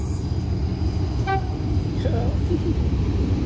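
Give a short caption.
Diesel-electric passenger train arriving.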